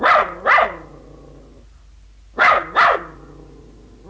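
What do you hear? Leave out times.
A terrier barking: short sharp barks, some single and some in quick pairs.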